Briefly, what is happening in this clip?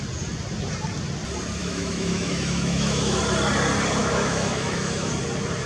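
A motor vehicle passing.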